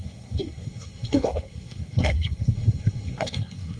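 Water splashing and dripping in short, irregular bursts over a low rumble.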